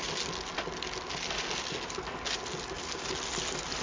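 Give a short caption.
Plastic wrapping and paper crinkling and rustling as a ration napkin packet is torn open and the napkin unfolded, with many small crackles and clicks.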